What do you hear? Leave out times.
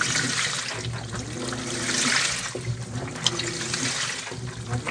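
A 2012 LG top-load washing machine agitating a heavy, wet load in its wash cycle.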